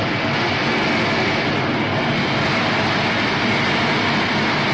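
Rice milling machine running steadily and loud while grain is fed into its hopper: a dense whirring rush with a steady high whine on top.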